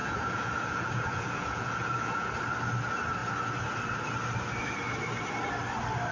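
Light rail train running at speed through a tunnel, heard from inside the passenger car: a steady rumble of wheels on rail with a low hum and a high whine that fades near the end.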